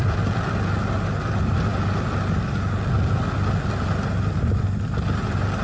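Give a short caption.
Heavy rain falling on a car, heard from inside the cabin, with a steady low rumble underneath.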